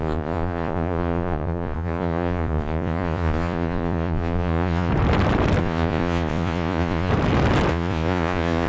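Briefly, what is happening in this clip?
Steady, loud wind buffeting and road noise heard from a moving vehicle.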